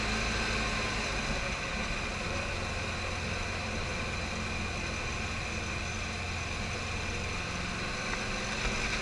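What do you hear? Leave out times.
Engine of an open off-road buggy running steadily as it drives along a dirt track: a steady low rumble.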